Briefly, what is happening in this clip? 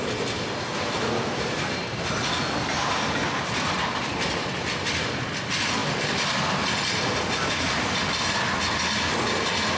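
Railroad cars rolling past, their wheels clattering over the rail joints.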